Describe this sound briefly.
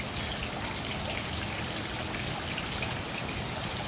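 Steady rain falling on garden foliage: an even hiss scattered with many small, separate drop ticks.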